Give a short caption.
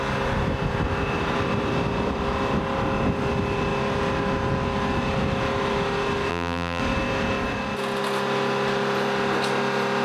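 Steady machinery hum and whine of running aircraft or airfield ground-support equipment, with several held tones over a low rumble.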